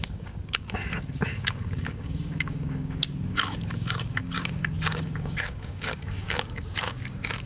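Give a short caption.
A person chewing a mouthful of Isan beef laab and raw vegetables close to the microphone.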